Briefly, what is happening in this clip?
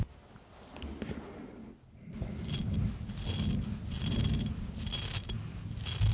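Straight razor scraped in short strokes close to the microphone in a mock shave. The strokes come in quick irregular runs, with brief pauses between the runs.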